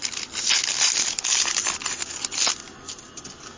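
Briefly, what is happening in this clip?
Foil wrapper of a 2010 Donruss Elite Extra Edition baseball card pack being torn open and crinkled by hand.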